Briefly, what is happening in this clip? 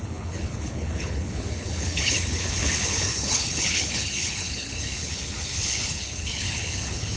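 Freight cars of a passing train rolling by: a steady low rumble and clatter of steel wheels on rail, with high-pitched wheel squeal coming and going as the wheels work through the curve.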